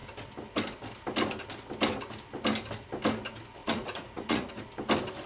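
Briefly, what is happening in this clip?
A light, flimsy folding table rocking under people's hands.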